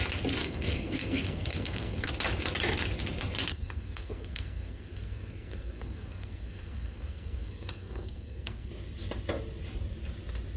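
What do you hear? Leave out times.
Food sizzling in hot pans: a ham slice frying on a nonstick griddle (comal) while a spatula presses and scrapes it.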